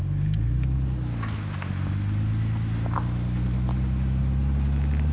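2004 Mercedes-Benz C320's 3.2-litre V6 engine, heard from inside the cabin, running steadily as the car drives up a rough dirt track. Its pitch rises slightly about half a second in.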